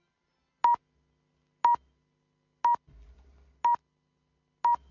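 Radio hourly time signal: five short beeps of the same high pitch, one second apart, counting down to the full hour.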